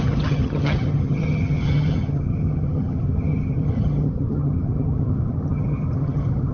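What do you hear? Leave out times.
Steady low wind rumble on the microphone.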